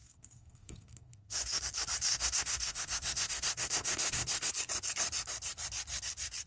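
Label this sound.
sandpaper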